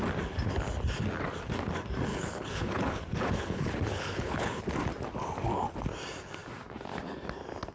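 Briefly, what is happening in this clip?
Horse's hooves striking arena sand as it moves under a rider: a continuous, uneven run of dull thuds.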